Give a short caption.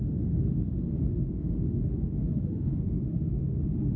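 Steady low cabin rumble of a Boeing 737-800 taxiing: its CFM56-7B engines at low thrust and the wheels rolling over the taxiway, heard from a window seat inside the cabin.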